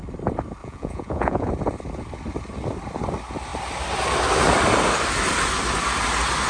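Wind buffeting the microphone, then an SFM Series 81 electric multiple unit passing close by at speed. Its wheel-on-rail and rushing-air hiss builds to its loudest about four and a half seconds in.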